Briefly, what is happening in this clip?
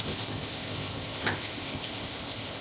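Tomato-and-onion sauce sizzling steadily in a pot around chicken pieces, over a steady low hum. A few light clicks of metal tongs against the pot and chicken as the pieces are turned.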